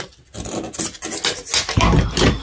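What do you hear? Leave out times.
Snipping and crackling rustles of artificial berry sprigs being cut apart and handled.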